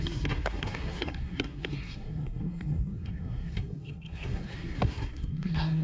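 Conventional fishing reel cranked by hand, its gears making a steady whir with scattered clicks as a fish is reeled up from depth.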